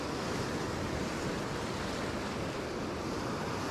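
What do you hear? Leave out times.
Ocean surf breaking and whitewater washing in, a steady, dense rush. The hiss rises each time a wave washes through, a few times over.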